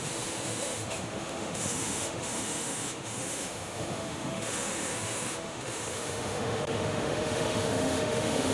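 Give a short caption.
Handheld air-powered buffer with an abrasive disc running with a steady whine, grinding and rasping against the rubber tread of a truck tire casing to roughen it for retreading.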